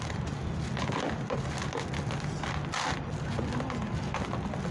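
Dry lumps of grainy sand crushed and crumbled in gloved hands, giving irregular crunches with grains trickling into a basin. The loudest crunches come a little after a second in and about three seconds in.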